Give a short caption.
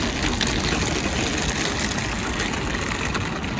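Small battery-powered model locomotive running along garden-railway track, its motor and gearing making a steady whirr with faint ticks from the wheels on the rails as the train passes close and moves away.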